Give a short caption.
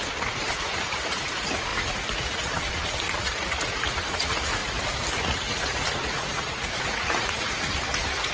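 Steady rain falling: an even hiss with many scattered sharp drop hits.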